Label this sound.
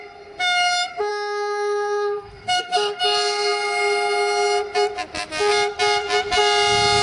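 train horn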